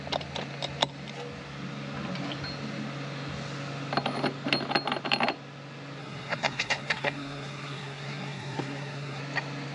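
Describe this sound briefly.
Metal clinking and ticking as 10R80 automatic transmission gear-train parts are worked by hand down into the clutch pack, splines and steel parts knocking against each other as they are turned and jiggled into place. A steady low hum runs underneath.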